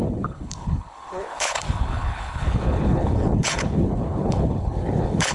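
L86 LSW airsoft electric gun firing single shots of 0.25 g BBs: one sharp crack right at the start, then three more roughly two seconds apart. A heavy low rumble of wind on the microphone runs underneath.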